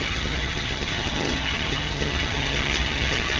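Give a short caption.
Dirt bike engine running with its revs rising and falling as it rides a bumpy dirt trail, heard from a helmet-mounted camera with heavy wind noise on the microphone.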